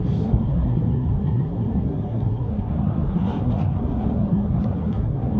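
A car driving along at road speed, heard from inside the cab: a steady low rumble of engine and tyres.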